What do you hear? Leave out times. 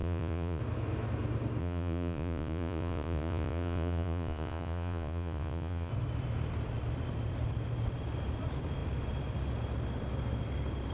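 Diesel train running slowly through a station, a steady low engine note under the rumble of coaches rolling past.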